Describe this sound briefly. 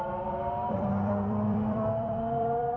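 Onboard sound of a JR 207 series 1000-subseries electric train's motor car accelerating: the inverter and traction motor whine climbs in pitch as several tones rising together.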